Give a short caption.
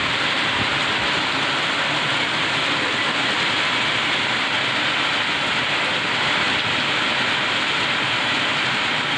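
Heavy rain falling steadily on wet ground and puddles, an even, unbroken wash of noise.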